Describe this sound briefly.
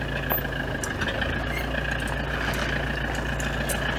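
Diesel engine of an Iveco Daily 4x4 camper van running steadily, an even hum with no change in pitch.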